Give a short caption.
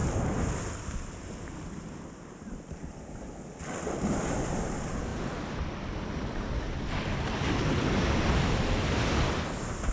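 Ocean surf breaking and washing in around the legs, swelling and ebbing in several surges, with wind rumbling on the microphone.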